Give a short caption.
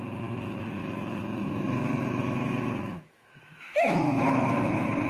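Two dogs growling as they tug at a plush toy, a steady rough growl that breaks off briefly.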